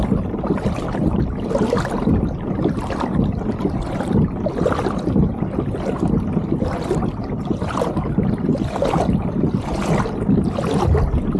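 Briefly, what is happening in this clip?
Water lapping and slapping against a kayak hull right by the microphone.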